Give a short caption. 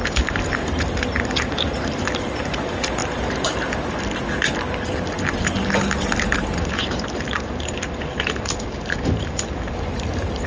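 Cats crunching dry cat food: a faint run of small irregular clicks and crunches, with a few louder knocks now and then.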